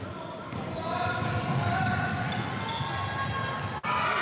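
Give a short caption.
Gym sound of a basketball game in play.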